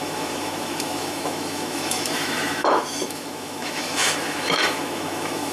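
Kitchen dishes clinking: two sharp knocks of a plate against dishes or the baking tray, about two seconds apart, each with a lighter tap just before it.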